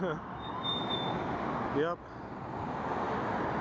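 Road traffic on a multi-lane street: passing vehicles' tyre and engine noise swelling up, dropping away just after two seconds, and building again.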